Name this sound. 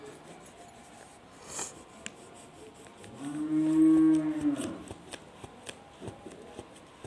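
cow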